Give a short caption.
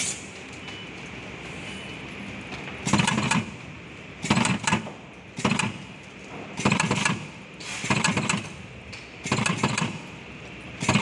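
Automatic battery spot welder welding nickel strips onto cylindrical lithium cells.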